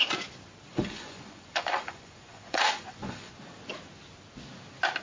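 Hard plastic clicks and taps as Playmobil toy mattresses are laid and pressed onto the camper's plastic bunk frame, a handful of separate clicks with the sharpest and loudest one just under three seconds in.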